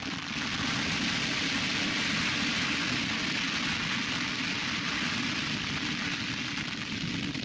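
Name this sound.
fireworks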